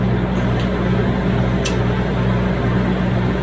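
Steady low mechanical hum with a constant hiss, with a couple of faint clicks about a half and one and a half seconds in.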